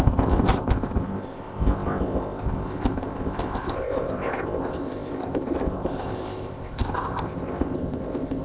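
Mountain bike descending a wet, rough trail, heard through a bike-mounted camera: a steady rumble of wind on the microphone and tyres on the dirt, with frequent sharp clicks and knocks from the bike rattling over bumps.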